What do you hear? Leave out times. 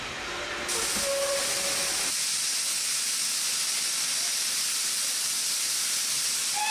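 Carriages rolling out with a brief high wheel squeal.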